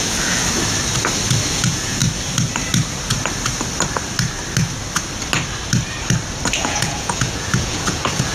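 Stone pestle pounding half-boiled chana dal in a stone mortar, crushing it coarsely: sharp, irregular knocks about two or three a second, starting about a second in.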